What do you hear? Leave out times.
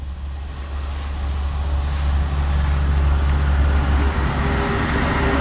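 A motor vehicle's engine and road noise.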